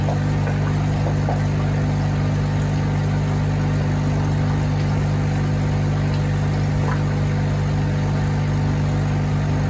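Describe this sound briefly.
Steady low electric hum of aquarium pumps, with faint water bubbling from the tank's aeration.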